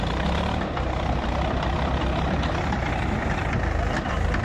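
Diesel tractor engine running with a steady low rumble, sharp ticks scattered through it.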